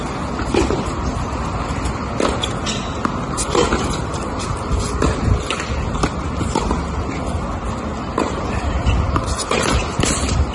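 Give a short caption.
Tennis rally on a hard court.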